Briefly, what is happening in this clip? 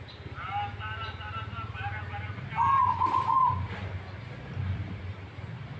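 Zebra dove (perkutut) cooing.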